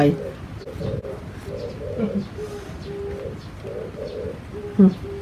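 A dove cooing faintly, a low phrase of several soft notes repeated over and over.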